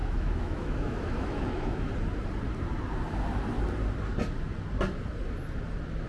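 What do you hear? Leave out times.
City street traffic.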